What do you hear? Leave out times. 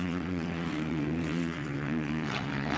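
Several four-stroke motocross bikes on the track, their engines revving up and dropping off again and again as they shift and throttle, with two or more engine notes overlapping at different pitches.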